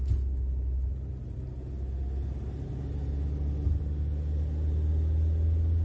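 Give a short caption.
Car running down the road, heard from inside the cabin.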